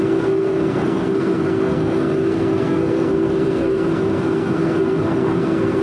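Boeing 737-400's CFM56-3 jet engines running at low taxi power, heard inside the cabin as a steady drone with two close humming tones over a low rumble.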